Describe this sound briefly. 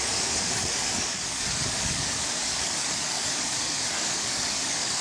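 Steady rushing hiss of a high-pressure water jet gushing from a burst water main and spraying high into the air.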